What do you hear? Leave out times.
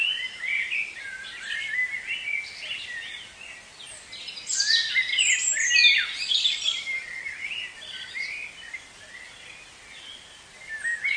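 Small birds chirping and singing, many quick sliding high notes in bursts with short lulls between them.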